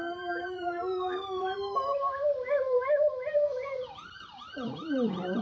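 A dog howling in long, drawn-out notes that waver in pitch, joined by a wailing emergency siren; near the end the sound breaks into quick rising-and-falling sweeps.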